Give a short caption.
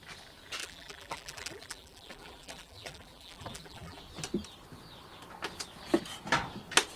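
Kitchen knife slicing raw pork and knocking on a wooden stump chopping block, with irregular clicks and thuds from handling the meat.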